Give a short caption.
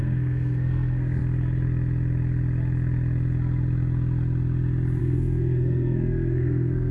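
2020 Ford Mustang EcoBoost's 2.3-litre turbocharged four-cylinder idling steadily after a cold start, heard at the factory active-exhaust tips, with a faint high whine over the exhaust note.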